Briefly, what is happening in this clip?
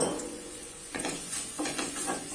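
A wooden spatula stirring and scraping sliced onions and green chillies frying in oil in a stainless steel frypan, with a steady sizzle.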